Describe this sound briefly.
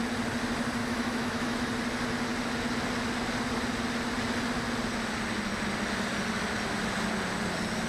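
Motors and propellers of a DJI F450 quadcopter in flight, heard from a camera mounted on its frame: a steady buzzing hum over a wash of air noise.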